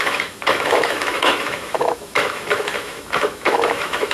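Plastic Sentro circular knitting machine being cranked, its hooked needles running through the carriage with a light continuous rattle and sharp clicks every half second to second.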